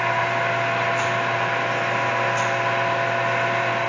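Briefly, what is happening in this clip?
Steady electric motor hum with several fixed whining tones above it, holding an even pitch and level without starting, stopping or changing speed.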